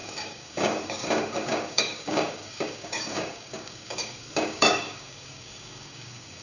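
Stainless steel spatula scraping and knocking against a kadhai while stirring chopped vegetables, in quick irregular strokes that stop about four and a half seconds in. A faint sizzle of the frying vegetables is left after the stirring stops.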